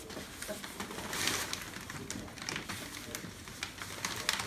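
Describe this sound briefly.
Newspaper bedding crinkling and rustling on and off as Entlebucher puppies and their mother move and paw about on it.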